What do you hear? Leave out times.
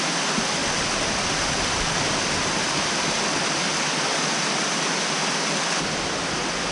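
Waterfall rushing steadily, with water pouring down over boulders into a pool.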